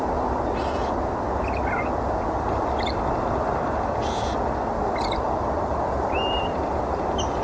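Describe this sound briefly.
Great grey shrike singing.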